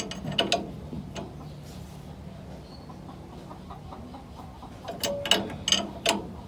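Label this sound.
hand tool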